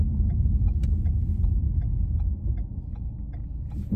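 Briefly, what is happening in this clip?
Car cabin noise while driving: a steady low rumble of the engine and tyres on the road.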